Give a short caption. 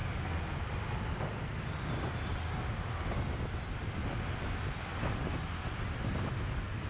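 Steady low rumble of wind buffeting and engine noise from a moving motorbike in dense city traffic.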